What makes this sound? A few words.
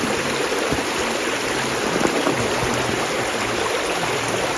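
rushing noise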